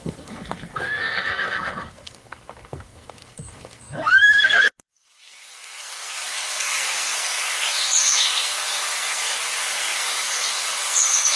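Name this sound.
horse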